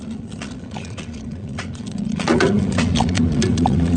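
Plastic bag of a hydraulic seal kit crinkling and rustling as it is handled, with scattered small clicks over a low steady hum; the rustling is loudest about two and a half seconds in.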